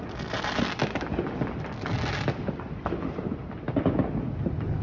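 Fireworks going off: a dense string of sharp crackling pops, with hissing stretches about half a second and two seconds in, and a louder bang near four seconds.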